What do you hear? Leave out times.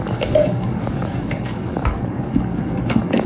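Scattered light taps and knocks of a plastic lid being fitted onto a glass food-chopper bowl.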